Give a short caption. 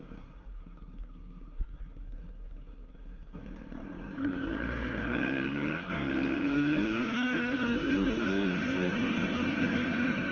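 Suzuki dirt bike engine ridden off-road at varying revs.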